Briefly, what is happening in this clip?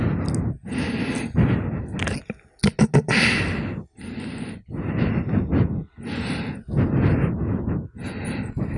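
A person breathing close to a microphone.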